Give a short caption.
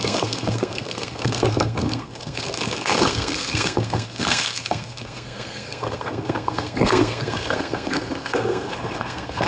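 A cardboard blaster box of baseball cards being handled and torn open, with short scrapes and tearing of the cardboard.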